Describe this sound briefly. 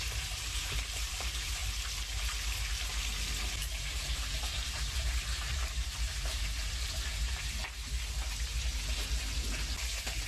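Pieces of fish deep-frying in hot oil in a pan, a steady sizzle, with a low rumble underneath.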